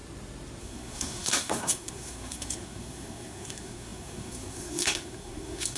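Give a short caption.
Cardstock and double-sided score tape being handled on a craft table: irregular sharp clicks and taps with short rustles of paper and peeled tape liner.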